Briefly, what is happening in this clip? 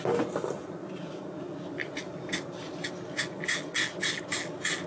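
Small metal parts of a round baitcasting reel clicking and rubbing as it is handled during disassembly.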